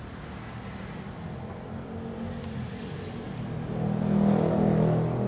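A motor vehicle's engine running, with a steady hum that grows louder about three and a half seconds in.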